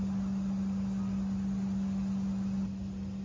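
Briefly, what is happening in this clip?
Steady cabin hum of an Embraer ERJ190 airliner.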